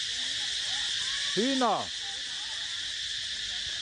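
Steady, high-pitched chorus of crickets.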